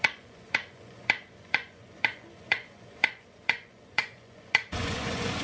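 Kitchen knife slicing a cucumber on a chopping board: a dozen even, sharp chops, about two a second, each the blade knocking on the board. Near the end the chopping gives way to a steady hiss from a pan of potatoes coming to the boil on the hob.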